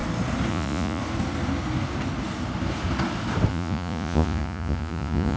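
Diesel engines of a JCB backhoe loader and a tracked excavator running steadily under load as they dig and move dirt. A few short knocks come through from the middle of the stretch on.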